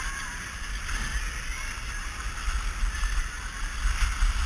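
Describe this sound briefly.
Low wind rumble buffeting the camera's microphone, with the hiss and scrape of a skier sliding and carving down a packed snow slope, swelling and easing through the turns.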